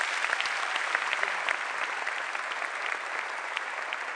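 Large audience applauding steadily, many hands clapping together.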